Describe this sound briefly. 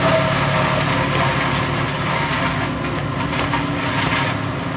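Crane truck's engine running steadily under a grapple-saw boom.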